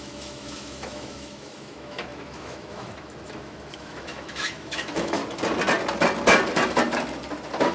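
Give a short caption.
An excavator running with a steady machine whine while its Atlas Copco DP 2800 demolition pulveriser crushes concrete.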